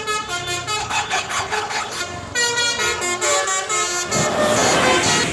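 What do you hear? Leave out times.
Bus 'telolet' multi-tone horn playing a fast tune of quick changing notes.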